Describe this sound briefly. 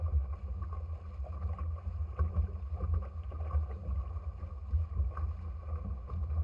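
Water rushing and splashing against the hull of a small trimaran under sail, with scattered slaps of chop and a steady low wind rumble on the microphone.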